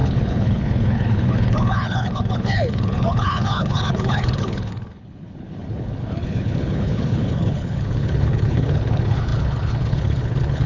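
A motorboat engine runs with a steady low drone over wind and water noise. The sound drops out briefly a little past halfway, then the engine drone carries on.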